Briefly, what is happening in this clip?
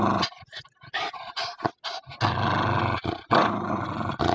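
Small dog play-growling while tugging on a rubber ring toy, in repeated growls with brief breaks between them.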